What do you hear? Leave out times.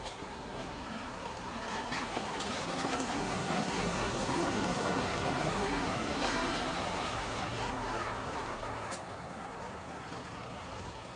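Hokuriku Works AFT-02 small diesel locomotive running as it rolls past on narrow-gauge track.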